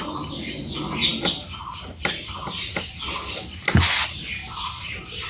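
Pen writing on paper: faint scratching strokes with a few light clicks and taps, the sharpest about three and a half seconds in. Under it runs a steady high-pitched chirring of crickets.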